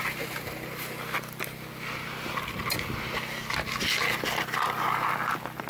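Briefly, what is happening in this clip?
Gravel and dirt being worked on a hand sifting screen.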